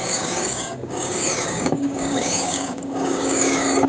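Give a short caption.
Hand filing on a homemade knife.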